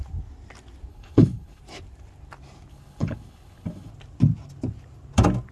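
Hollow plastic knocks and bumps of a cut-down 55-gallon plastic barrel being handled and set down into a dug hole: four louder knocks, irregularly spaced, over a low steady hum.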